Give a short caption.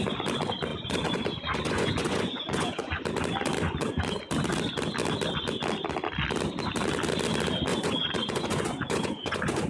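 Fireworks display in a rapid, continuous barrage.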